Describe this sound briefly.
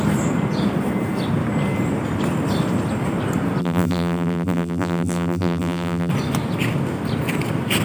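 Outdoor garden ambience: small birds chirping with short, scattered high calls over a steady low background rumble.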